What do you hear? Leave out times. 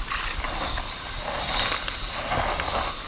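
Wind and water noise around a small wooden boat on open sea, low and steady.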